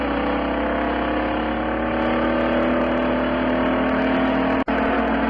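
Citroën car engine running, heard from inside the cabin: a steady drone whose pitch creeps slowly upward. It drops out for an instant about five seconds in and is cut off just before the end.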